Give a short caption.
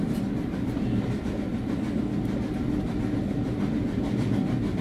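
Steady rumble of a steam-hauled passenger coach running along the rails, heard from inside the coach with faint ticks from the track.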